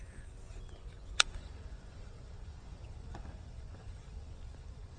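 Handling noise in a kayak: a low steady rumble with a single sharp knock about a second in, and a few faint ticks.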